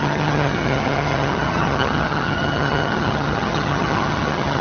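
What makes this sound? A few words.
siren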